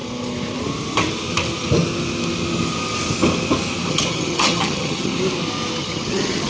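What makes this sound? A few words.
garbage truck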